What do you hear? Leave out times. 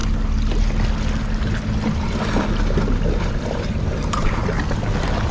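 Steady low drone of a boat engine running on the water, with low wind rumble on the microphone and a few faint clicks.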